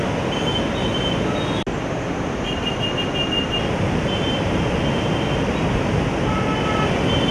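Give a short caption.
Krishna River floodwater rushing through the open gates of the Prakasam Barrage: a steady, dense rush of water during a high flood release.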